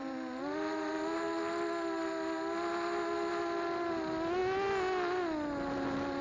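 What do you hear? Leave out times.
FPV racing quadcopter's electric motors and propellers, heard from the onboard camera: a low steady hum at rest.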